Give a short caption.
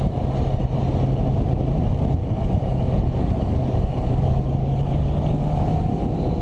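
Motorcycle engine running at road speed along a winding road, its pitch rising and falling with the throttle, under a heavy rumble of wind on the microphone.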